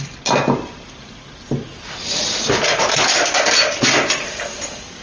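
A rolling shop stool being grabbed, tilted and dragged on a concrete floor: scattered clunks and knocks with a rattling scrape in the middle, and the loudest knock about four seconds in.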